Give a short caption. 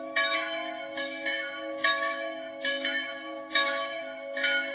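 Two swinging church bells, tuned to D and F and swung by motor on wooden headstocks, ring together in a festive peal.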